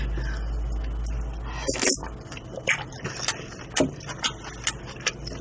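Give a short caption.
Eating sounds.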